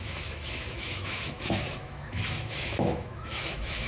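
Hand rubbing oil into dry flour in a plastic bowl: a rhythmic rustling scrape, about two strokes a second. Two dull knocks, a little before two seconds in and a louder one about three seconds in.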